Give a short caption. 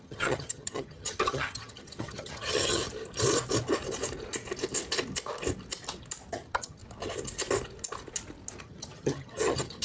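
Close-up eating sounds of braised bream: chopsticks clicking on a plate and a plastic tub, with mouth sounds of sucking and chewing fish off the bones, coming in irregular bursts.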